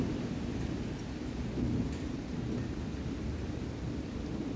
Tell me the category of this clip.
Sound effects > Natural elements and explosions